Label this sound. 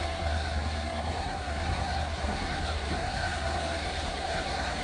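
motorcycle engine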